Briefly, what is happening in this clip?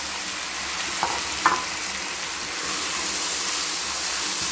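Boneless chicken pieces sizzling in hot oil in a nonstick wok as they are stir-fried with a silicone spatula.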